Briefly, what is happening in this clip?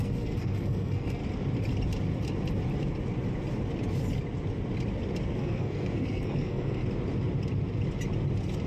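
A moving car heard from inside: a steady low rumble of engine and tyres on the road.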